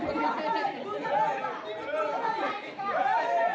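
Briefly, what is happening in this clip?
Two performers' raised, high-pitched voices talking over each other in a loud quarrel.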